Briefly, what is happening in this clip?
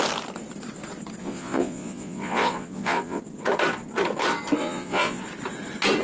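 Plastic bread bag crinkling and rustling as it is opened and the sliced bread is handled.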